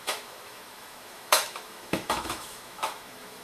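Sharp plastic-and-metal clicks and knocks as a double magazine, two magazines clipped together, is handled and fitted to a G36C. The loudest click comes a little under one and a half seconds in, with a duller knock and a quick run of clicks just after.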